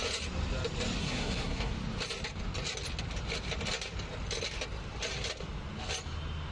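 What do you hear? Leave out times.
Scattered metal clinks and knocks of hand tools and starter-motor parts being picked up, handled and set down on a workbench while the starter motor is stripped, over a steady low rumble.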